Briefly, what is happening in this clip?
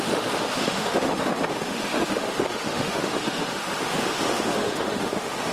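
Distant small engines of riding rice transplanters running steadily, mixed with wind noise on the microphone.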